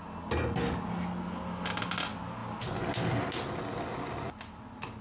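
A stainless steel pot set down on a gas stove's iron grate with a single clank a little under a second in, followed by a few light clicks and taps.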